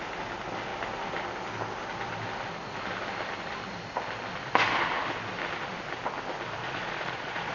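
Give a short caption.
Distant fireworks.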